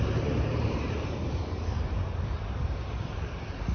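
Steady low rumble of a GMC Sierra 3500's 6.6-litre Duramax V8 turbodiesel idling.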